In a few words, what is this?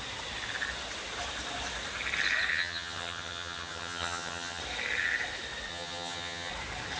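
frog calls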